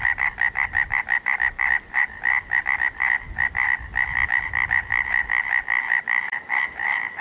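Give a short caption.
Dense chorus of many frogs calling together, a loud, fast, evenly pulsing trill.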